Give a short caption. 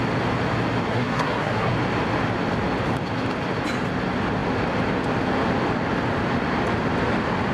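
Car interior at speed: a steady rush of road and wind noise with a constant low engine hum.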